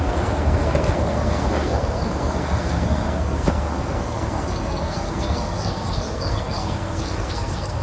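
Outdoor ambience: a steady low wind rumble on the microphone, with a quick run of high chirps from about four and a half to six and a half seconds in.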